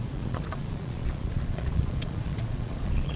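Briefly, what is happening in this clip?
Metal forceps scraping and prying barnacles off a young sea turtle's shell in a basin of water. Scattered faint clicks and scratches sound over a low steady background rumble.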